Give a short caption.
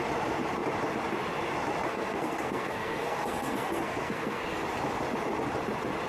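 A long passenger train running through at speed.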